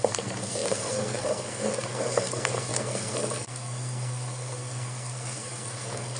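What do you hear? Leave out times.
Chopped onions frying in oil in an aluminium pot, a steady sizzle with scattered crackles, and a wooden spoon stirring them now and then.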